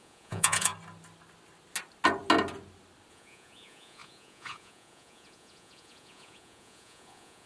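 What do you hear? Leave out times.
A few loud knocks over a faint outdoor background.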